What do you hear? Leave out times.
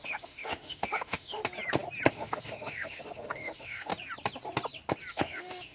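Chickens clucking and chicks peeping over repeated sharp knocks of a hatchet chopping into hard earth to break open a termite nest.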